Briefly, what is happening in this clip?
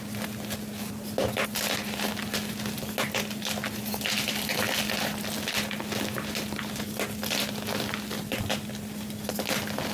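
White gym chalk blocks crushed and crumbled between bare hands into powder: dense, irregular crunching and crackling.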